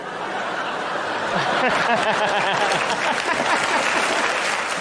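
Studio audience laughing and applauding, swelling up and then fading away, with a man's hearty laughter over it: a rapid run of 'ha-ha-ha' for about two seconds, starting near the second second.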